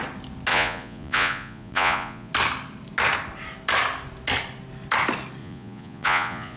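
A steel chisel struck repeatedly with a mason's hatchet to break the formwork boards away from the edge of a concrete slab. About ten sharp blows come at roughly one and a half a second, each ringing briefly, with a longer gap before the last one near the end.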